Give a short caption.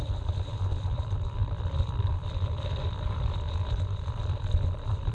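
Mountain bike riding over a muddy trail filmed on a bike-mounted action camera: steady wind and tyre rumble on the camera's microphone, with sharp knocks and rattles from the bike over bumps.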